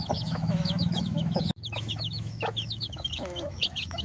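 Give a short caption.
A flock of chicks peeping without pause in rapid, high cheeps, with hens clucking and scattered short taps of pecking at feed on concrete.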